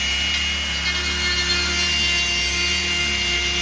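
Dremel rotary tool running with a grey cone-shaped grinding bit pressed into the wood, a steady high whine with the gritty rasp of the bit abrading the wood.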